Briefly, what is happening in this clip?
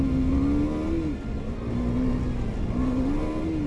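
KTM 390 Duke's single-cylinder engine accelerating hard through the gears.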